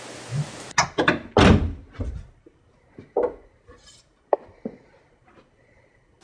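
A series of thuds and knocks: a quick cluster about a second in, the loudest thud just after, then a few lighter knocks and clicks spread over the next few seconds. A steady hiss cuts off abruptly just before the first knock.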